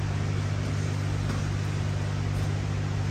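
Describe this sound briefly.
Steady low hum over a faint hiss.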